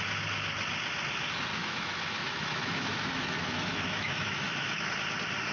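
Six-wheeler truck's diesel engine running steadily, heard from inside the cab.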